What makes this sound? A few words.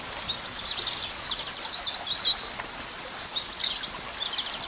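bird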